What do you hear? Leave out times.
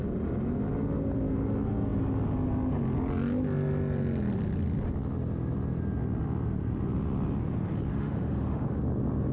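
Honda Grom motorcycle engines running under way.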